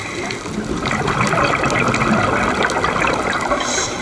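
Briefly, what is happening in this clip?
Scuba diver breathing through a regulator underwater.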